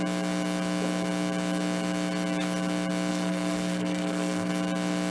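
Steady electrical mains hum: a few held low tones that do not change, over a faint even hiss.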